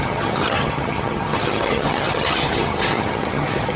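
A small deck of game cards being shuffled by hand: faint soft clicks and flicks, with a quick run of them from about one and a half seconds in to near three seconds.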